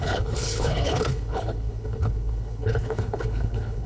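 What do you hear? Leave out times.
Handling noise from a box of nail polish bottles in a foam tray: scattered light clicks, knocks and rubbing of bottles and caps.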